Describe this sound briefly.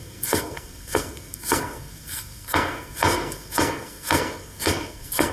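Kitchen knife chopping mushroom stems finely on a wooden cutting board.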